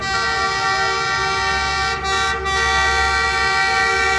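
Diesel locomotive's air horn blowing one long, loud, unbroken blast of several notes sounding together, a warning as the train approaches a busy level crossing.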